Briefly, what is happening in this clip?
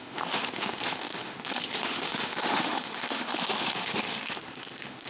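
Foil-lined plastic snack packets crinkling and crackling as they are handled and set down, in irregular bursts throughout.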